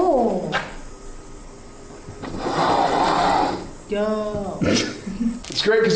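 Wordless vocal sounds from a man, his voice sliding down in pitch at the start and again about four seconds in, with a short rush of noise in between. Sharp clicks of a glass door's handle and latch come about a second in and again near the end as the door is opened.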